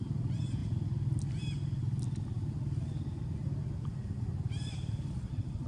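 A steady low engine hum runs throughout. Three short, high chirping animal calls come through it: about a second in, near two seconds, and near five seconds.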